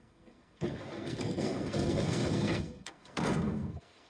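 Pickup truck engine running with a rough rattle for about two seconds, then one sharp, loud bang.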